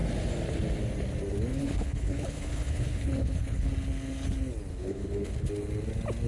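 Honda scooter engine running while riding, its note rising as it picks up speed, dipping and climbing again about four and a half seconds in, and dropping near the end as it slows. Heavy wind rumble on the camera microphone runs underneath.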